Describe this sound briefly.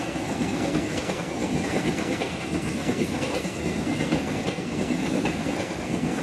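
A KRL electric commuter train running past on the tracks.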